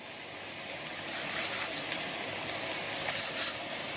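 Diced chicken breast and chopped onions sizzling in a frying pan as they sweat down, with two brief louder hisses, about one and a half seconds in and again past three seconds.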